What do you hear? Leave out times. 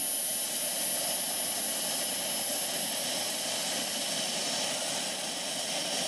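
Small gas turbine of a radio-controlled model helicopter running on the ground as the rotor spools up. It gives a loud, steady jet-like rush with high whines that creep upward in pitch.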